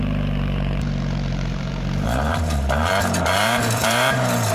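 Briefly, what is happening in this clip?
Car engine started through a tall exhaust pipe fitted with a flapper cap.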